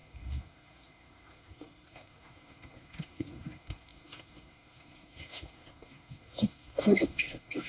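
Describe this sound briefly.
African wild dog pups squeaking and twittering as they scramble together.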